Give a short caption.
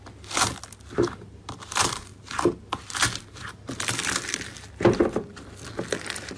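Hands squishing and pressing slime in a glass bowl.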